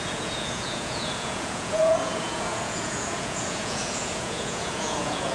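Aviary birds chirping and twittering over a steady hiss, with one short, louder call about one and a half seconds in.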